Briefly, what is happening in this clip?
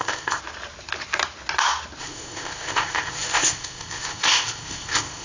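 Hand tools and small parts clicking and tapping while the rear fender and tail light of a Honda CRF450RL are worked on: a few scattered clicks.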